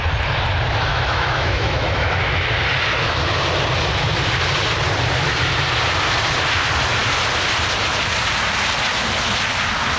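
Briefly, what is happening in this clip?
Boeing 737-800 airliner with CFM56-7B turbofans landing.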